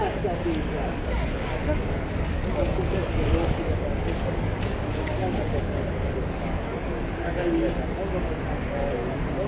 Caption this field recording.
Street vendors outside the underground station selling peppers, radishes and lilies of the valley. (Also a nice example of folk etymology: the man shouting "vitaminpaprika" instead of "pritamine paprika") A tram leaves towards the end.